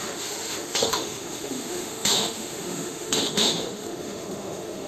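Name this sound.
wok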